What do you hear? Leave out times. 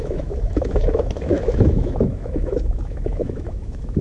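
Wind rumbling on the microphone over knocks, thumps and scrapes against a plastic fishing kayak as the angler stands and works a landing net to land a bass.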